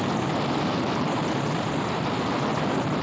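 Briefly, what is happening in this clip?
Roar of a forest fire burning in high wind: a loud, steady rushing noise.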